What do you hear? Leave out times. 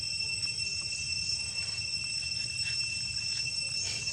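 A steady, high-pitched insect drone, holding one pitch throughout, with a few faint clicks scattered through it.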